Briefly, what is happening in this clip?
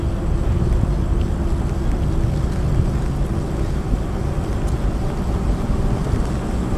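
Wind buffeting the microphone, with tyre and ride noise from a moving e-bike, a steady low rumble.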